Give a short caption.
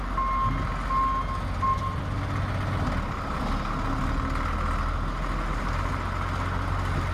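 Caterpillar 3306 six-cylinder diesel of a motor grader running steadily, its pitch shifting a few times.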